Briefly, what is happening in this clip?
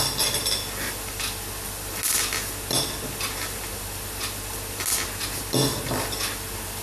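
Small beads clicking and clinking against a plate as they are picked up and threaded onto a needle: a handful of sharp, scattered clicks.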